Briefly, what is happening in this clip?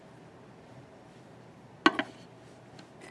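Wooden Gobblet game pieces set down on the wooden game board.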